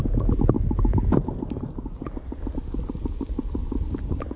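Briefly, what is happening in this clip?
Sound heard underwater: a low, muffled rumble of water moving around a freshly submerged microphone.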